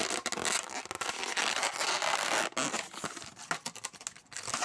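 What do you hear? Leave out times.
Fingers tying the nozzle and tail of a latex modelling balloon into a knot.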